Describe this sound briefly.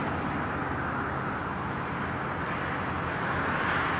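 Southern Pacific freight train rolling away on branch-line track.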